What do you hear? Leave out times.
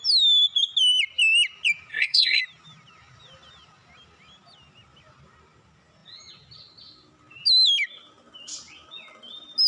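Oriental magpie-robin singing in loud bursts of rich whistled phrases, with quick notes sliding down in pitch, about eight bursts with short pauses between.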